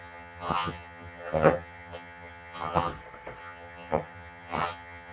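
Cardboard trading-card boxes and packs being handled on a table: about five short scrapes and rustles, spaced a second or so apart. A faint steady hum runs under them.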